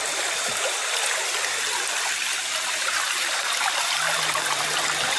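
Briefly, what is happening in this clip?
Small river flowing, a steady trickling rush of water.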